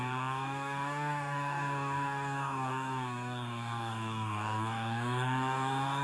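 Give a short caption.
Two-stroke chainsaw running at full throttle while cutting into the base of a large rain tree (trembesi) trunk.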